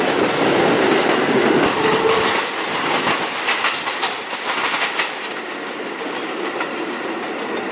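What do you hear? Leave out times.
New York subway train of R46 cars pulling out and running past, with rolling rumble and wheels clacking over rail joints and switches.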